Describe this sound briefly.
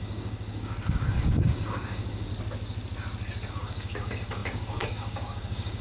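Night insects calling steadily.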